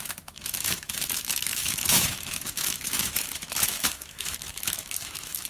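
Plastic bags around model-kit runners crinkling and rustling as they are handled and shifted in the kit box, loudest about two seconds in.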